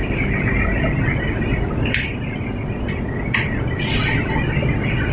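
Steady low machinery hum with a background hiss, broken by a few short high hisses and two sharp clicks about a second and a half apart.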